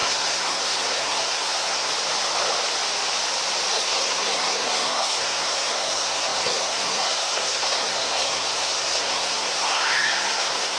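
Steady rushing hiss like running water, with faint distant human voices murmuring over it and a brief louder rising call about ten seconds in.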